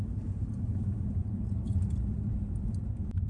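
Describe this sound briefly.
An Audi car driving at speed, heard from inside the cabin as a steady low rumble of road and engine noise.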